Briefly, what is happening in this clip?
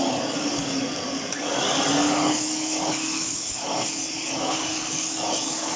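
The 800-watt motor of a 1979 Hitachi CV-95N commercial tub vacuum cleaner running steadily, a tone under the rush of air, on a test run after the motor has been refitted.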